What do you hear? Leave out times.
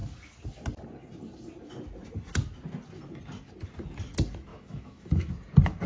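Irregular taps and thumps on a cardboard cat house, as a hand pokes at its window and a cat bats at the hand from inside.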